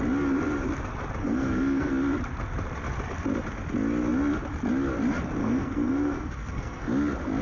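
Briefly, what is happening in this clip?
Enduro motorcycle engine being ridden hard, its pitch rising and falling with repeated bursts of throttle over a constant low rumble, with a few sharp knocks.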